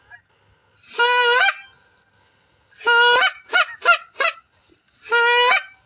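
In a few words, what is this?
goose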